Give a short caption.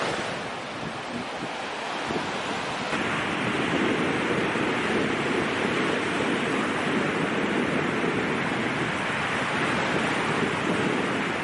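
Sea surf breaking on a sandy beach, a steady rush of waves, with wind on the microphone.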